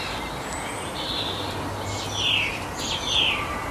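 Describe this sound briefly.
Outdoor ambience of many birds chirping and calling over a steady background noise.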